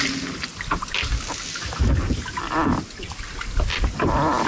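Water sloshing, with scattered knocks and clicks, as a hand reaches down into a bass boat's livewell to pull out culled fish.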